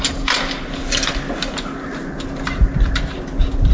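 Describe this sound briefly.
Gear being handled: scattered clicks and knocks over a steady low hum.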